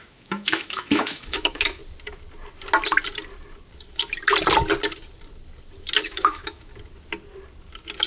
Sound effects > Objects / House appliances
Water sloshing about in a plastic watering can. Recorded with Rode NTG 5.